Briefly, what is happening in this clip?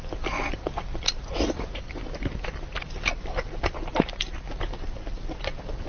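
Close-miked eating sounds: chewing and biting, with frequent short wet clicks and smacks spread unevenly throughout.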